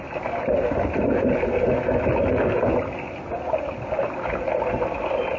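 A bamboo skewer pricking pieces of raw pumpkin on a wooden cutting board: a few light, irregular clicks and taps, the sharpest about half a second in, over a low steady background noise.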